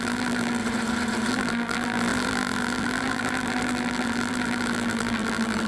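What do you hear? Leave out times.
Eachine Wizard X220 racing quadcopter's brushless motors and propellers buzzing loud and steady, heard from on board. The pitch drifts up and down as the throttle changes.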